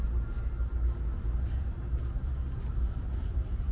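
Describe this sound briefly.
Outdoor city ambience while walking: a steady low rumble with faint voices, and soft footsteps at walking pace through most of it.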